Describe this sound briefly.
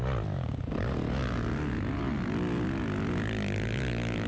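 A vehicle engine at speed, revving up and falling back again and again, its pitch rising and dropping in repeated sweeps over a steady rush of noise.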